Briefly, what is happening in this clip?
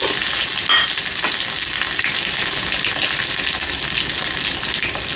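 Rohu fish pieces shallow-frying in hot oil in a kadhai.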